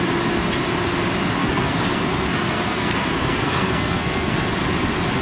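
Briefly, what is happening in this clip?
Egg frying in oil on a large flat iron griddle under a steady, loud roar of background noise with a faint hum.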